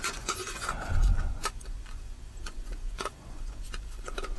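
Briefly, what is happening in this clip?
Hobby side cutters nipping pieces off the plastic hull of a scale model kit: several separate sharp clicks.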